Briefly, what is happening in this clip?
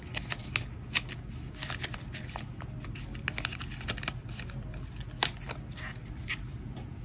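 Photocards being slid into the clear plastic sleeves of a small collect book: soft scattered clicks, taps and crinkles of card and thin plastic over a faint steady low hum.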